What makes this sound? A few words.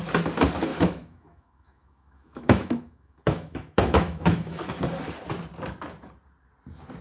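tumble dryer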